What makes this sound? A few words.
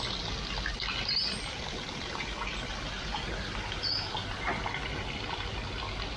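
bird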